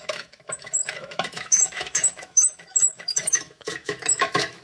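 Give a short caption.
Vintage hand-cranked nut chopper grinding pecans: the crank mechanism squeaks as the blades crunch through the nuts. The cranking comes in runs, broken by a few short pauses.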